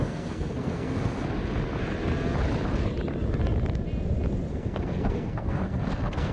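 KTM RC sport motorcycle being ridden on the road: engine and road noise under steady wind buffeting on the microphone.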